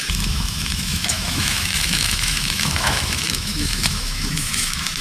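Pork sizzling on a grill grate over a wood campfire, with a few sharp clicks through it.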